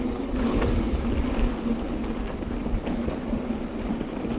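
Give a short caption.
Mountain bike rolling along a dirt trail: tyres running over the ground and wind rumbling on the microphone, with scattered clicks and rattles from the bike.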